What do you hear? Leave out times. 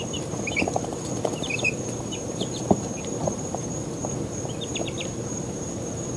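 Two-week-old mixed-breed chicks peeping in short, scattered chirps as they settle down to sleep.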